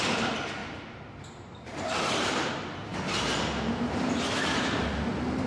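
Pair of heavy carved wooden doors being pushed open: several rushing, scraping noises each lasting about a second, with thumps.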